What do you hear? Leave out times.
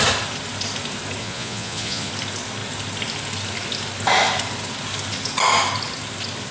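Eggplant omelettes (tortang talong) frying in oil in a frying pan, a steady sizzle.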